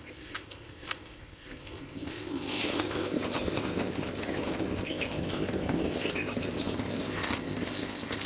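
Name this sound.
flowing water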